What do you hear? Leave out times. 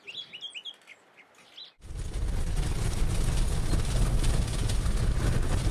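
Small birds chirping and twittering in many short, high calls.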